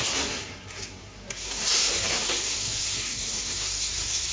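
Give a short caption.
Vertical form-fill-seal packing machine for screws, nails and other small metal parts running in automatic mode: a steady low hum under long stretches of hiss.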